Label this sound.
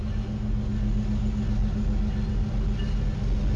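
diesel locomotive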